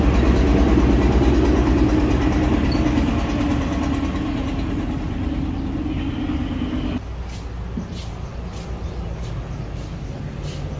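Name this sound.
vehicle engine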